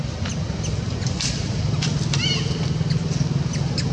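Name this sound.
monkey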